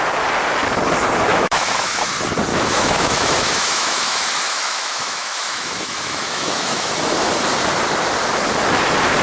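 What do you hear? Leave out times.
Loud, steady rushing noise of wind on an action camera's microphone and skis running over snowy lake ice while snowkiting at speed.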